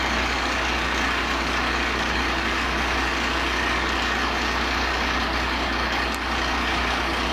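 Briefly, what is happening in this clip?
A 1990 International crane truck's engine running steadily while the crane's hook block is worked.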